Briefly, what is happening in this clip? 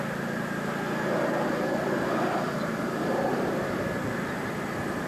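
Fighter jet on its landing approach, its engines a steady rushing drone that wavers slowly.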